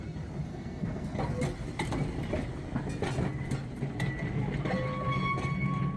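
Double-deck electric tram rolling past on its rails: a steady low rumble, with wheels clicking sharply over the track from about one to three seconds in. A steady high-pitched squeal sets in near the end.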